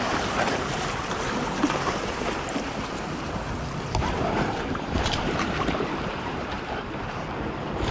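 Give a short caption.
Sea waves washing against a rocky shore, with wind buffeting the microphone and a few brief knocks.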